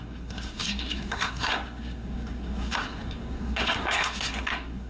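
Kitchen knife chopping onion on a wooden cutting board: sharp knocks of the blade against the board at an irregular pace, some in quick clusters.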